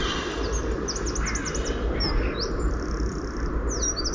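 A small songbird singing: quick high chirps, a run of rapid up-and-down notes about half a second in and a fast trill near the end, over a steady low background rumble.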